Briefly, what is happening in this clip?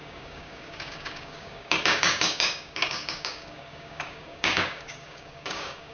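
Steel chisel being driven by hand into the waste between dovetail tails in hardwood, in quick sharp taps.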